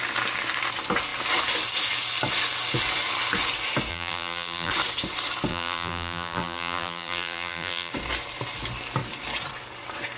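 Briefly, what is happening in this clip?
Tomato puree sizzling in a hot oiled enamelled pan while a wooden spatula stirs it, scraping and clicking against the pan.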